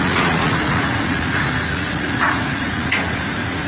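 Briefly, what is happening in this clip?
Hydraulic truck tipper tilting a loaded sugarcane truck on end to dump its cane, over the steady noise of sugar mill machinery.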